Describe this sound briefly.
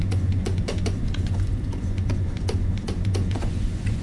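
Stylus pen tapping and clicking on a tablet while handwriting: a run of light, irregular clicks over a steady low electrical hum.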